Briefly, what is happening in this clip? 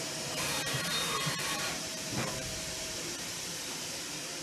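Leadwell V-50L CNC machining centre running, a steady hum and hiss.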